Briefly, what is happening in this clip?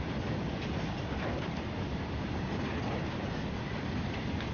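Freight train wagons rolling past at speed.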